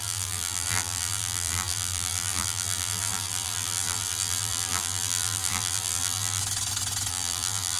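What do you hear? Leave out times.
LEGO Technic pneumatic engine running at speed: a steady hiss of compressed air exhausting from its cylinders and valves, over a fast plastic rattle with scattered clicks.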